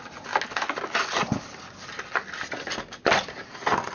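Plastic blister packaging and card being pulled off a Hot Wheels die-cast toy car by hand: irregular crinkling and crackling with clicks, and sharper snaps about one and a half seconds in and again about three seconds in.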